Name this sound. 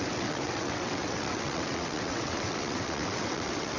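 creek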